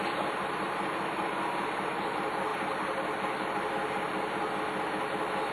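Dennis Lance bus with a Cummins 6CT straight-six diesel and ZF 4HP500 automatic gearbox running steadily underway: a constant engine drone and road noise with a faint steady whine.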